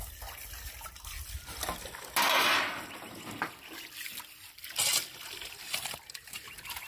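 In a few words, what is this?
shovel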